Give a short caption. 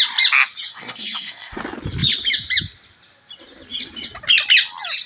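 A flock of rose-ringed parakeets squawking and screeching in many short, shrill calls as they feed.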